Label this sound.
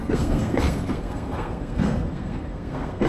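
footsteps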